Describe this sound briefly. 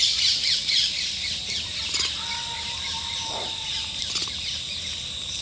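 Outdoor ambience of birds chirping against a steady high insect drone, with a few short whistled calls scattered through.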